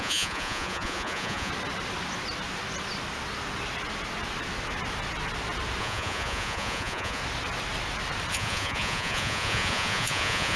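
Steady background noise with a low rumble, and a few faint clicks about eight and a half and ten and a half seconds in.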